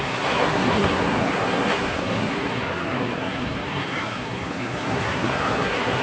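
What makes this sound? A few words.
ocean waves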